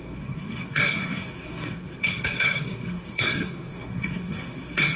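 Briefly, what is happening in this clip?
Metal spoon and fork clinking and scraping on a ceramic dinner plate while eating.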